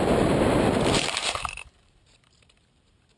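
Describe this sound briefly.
Wind rush and the electric pusher motor of an Easystar II model plane, heard from its onboard camera in low flight.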